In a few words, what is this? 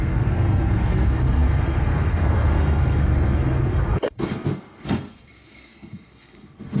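traffic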